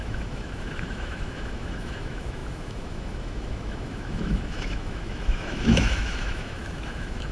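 Rowing boat being sculled slowly: water moving along the hull, with two louder stroke sounds, a splash and knock of the oars, about four and five and a half seconds in.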